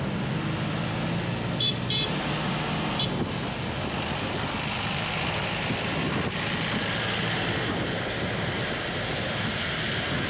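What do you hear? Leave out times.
Steady road noise of a motorcycle ride in city traffic: the bike's engine running and passing vehicles, with little change in level.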